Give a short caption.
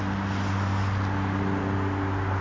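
A steady low mechanical hum, like an idling engine or machinery, with a wash of outdoor traffic noise and a few faint ticks.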